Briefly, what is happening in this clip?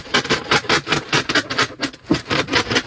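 A hand tool working window-screen mesh along the frame edge.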